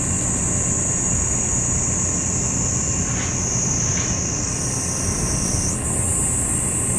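Steady high-pitched buzz of cicadas, shifting slightly in pitch about four and a half and five and a half seconds in, over a constant low rumble.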